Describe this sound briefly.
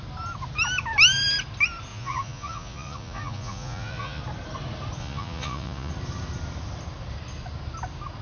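Young puppies whimpering and squealing with short, high-pitched cries.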